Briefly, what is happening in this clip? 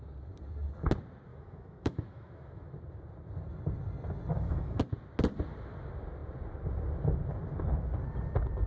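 Aerial fireworks shells bursting.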